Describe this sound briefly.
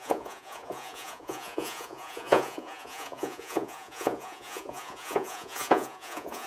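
Block plane taking quick, repeated short strokes along the edges of a wooden stool, the blade scraping off shavings to round the sharp edges over.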